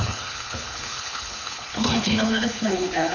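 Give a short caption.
Taro stolons (lota) sizzling as they fry in spiced onion paste in a stainless steel pot while being stirred with a spoon. A few sharp knocks of the spoon against the pot.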